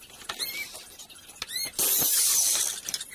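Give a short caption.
Compound mitre saw cutting pine: three or four short loud bursts of blade cutting through wood, with whining rises and falls in pitch between the cuts.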